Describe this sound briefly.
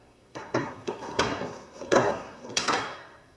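Copper tubing rails handled on a wooden surface: repeated scraping and rubbing as the tubes are slid and shifted, broken by sharp knocks of metal against wood.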